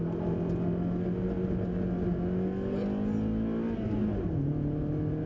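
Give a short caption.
VW Golf III 16V rally car's four-cylinder 16-valve engine heard from inside the cabin, pulling under load with its pitch climbing.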